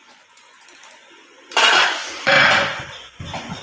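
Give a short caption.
Metal spatula scraping and clinking against an aluminium cooking pot while stirring rice.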